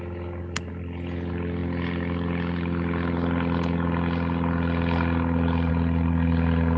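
A steady motor or engine drone held at one pitch, growing gradually louder.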